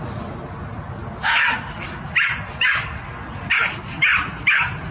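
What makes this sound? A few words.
canid bark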